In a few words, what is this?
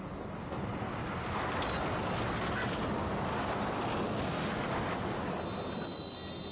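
engine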